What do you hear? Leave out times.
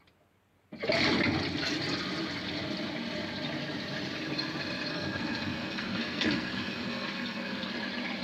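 Concealed toilet cistern flushing.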